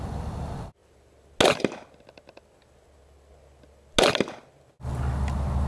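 Two pistol shots, about two and a half seconds apart, each a sharp crack with a short ringing tail.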